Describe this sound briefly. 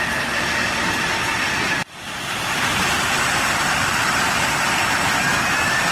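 Bottling-line machinery and conveyors running.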